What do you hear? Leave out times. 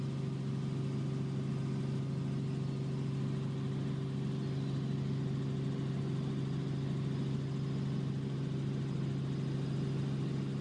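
Helicopter in flight heard from inside the cabin: the steady drone of its engine and rotor, with a few constant low hum tones that do not change.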